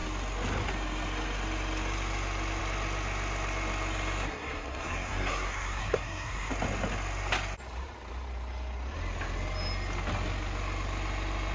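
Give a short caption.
Garbage truck running close by: steady diesel engine rumble with mechanical noise and a few short knocks, dipping briefly in level a couple of times.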